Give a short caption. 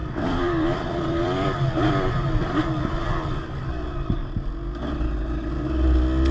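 Dirt bike engine revving up and down over and over as it is ridden along a dirt trail, with a few knocks and rattles from the bike over bumps.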